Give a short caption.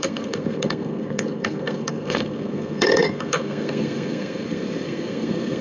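Kitchen utensils tapping and clinking on a stainless-steel frying pan holding a thick tomato masala.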